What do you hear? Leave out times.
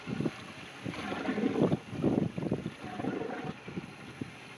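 Wind buffeting the microphone on a small open fishing boat, in uneven gusts, with indistinct voices.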